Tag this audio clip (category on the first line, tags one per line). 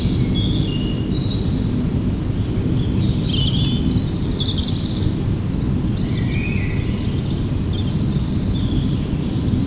Soundscapes > Nature
data-to-sound
Dendrophone
modified-soundscape
raspberry-pi
soundscape